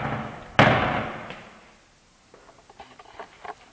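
Bench cupboard doors being shut with a bang. The first slam rings on at the start, and a second bang follows just under a second in, ringing for about a second. Faint small clicks and knocks come later.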